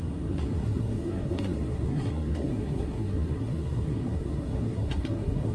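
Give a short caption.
Steady low rumble of cabin noise aboard a Boeing 767-300ER, even in level throughout, with a few faint clicks.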